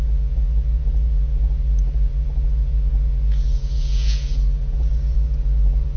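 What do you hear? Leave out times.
Steady low electrical hum with a buzz of overtones, typical of mains hum picked up in the recording.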